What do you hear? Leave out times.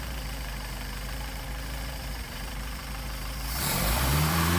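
Mercedes-Benz 190SL four-cylinder engine idling steadily on its twin Solex carburetors while it warms up, shaking enough to shake the camera.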